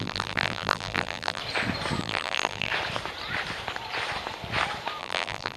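Footsteps of someone walking across a grass lawn, about two steps a second.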